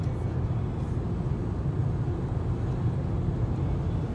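Steady low road rumble of a car driving at highway speed, heard from inside the cabin.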